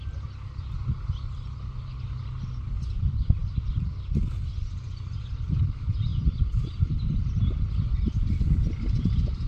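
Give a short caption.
Open-air ambience: an uneven, gusting low rumble of wind on the microphone, with faint bird chirps in the background.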